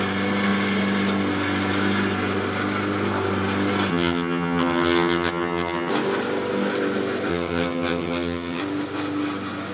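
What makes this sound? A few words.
lawn mower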